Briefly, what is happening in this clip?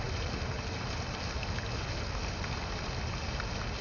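Fountain water splashing steadily into a stone basin, a continuous rushing with a low hum underneath.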